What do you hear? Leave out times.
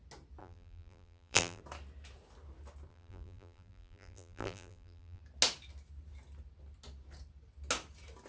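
Side cutters snipping through insulated wires in a Grundig TK-121 reel-to-reel tape recorder's chassis.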